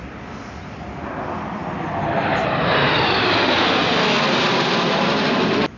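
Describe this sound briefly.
Formation of fighter jets flying past.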